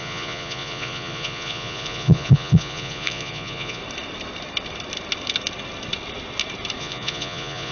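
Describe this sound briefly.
Underwater ambience over a rocky seabed: a steady fine crackling and clicking.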